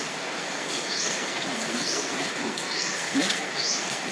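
Outdoor ambience with a small animal's high chirp, a quick upward sweep, repeated every second or so over a steady background hiss.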